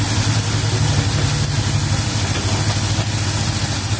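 Chopped onion and garlic frying in a hot metal wok with soy sauce just added, giving a steady sizzling hiss. Under it runs a steady low hum.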